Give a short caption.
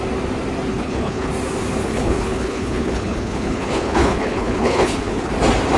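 R62A subway train pulling out of an underground station.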